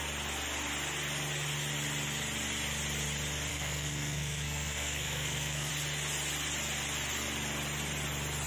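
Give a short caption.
A 5-gallon bottle washing machine running.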